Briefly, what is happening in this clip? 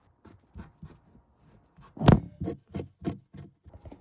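Hands rubbing and dabbing at a stain on an embroidered cotton shirt with a tissue.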